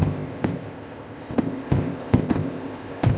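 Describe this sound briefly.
Fireworks display: shells bursting overhead in a rapid, irregular series of sharp bangs over a continuous crackling din.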